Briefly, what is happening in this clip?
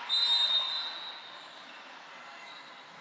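Volleyball being played in a gym: a sharp ball strike.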